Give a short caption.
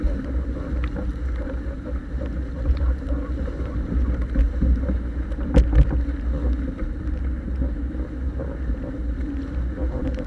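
Paper Tiger catamaran sailing fast through chop.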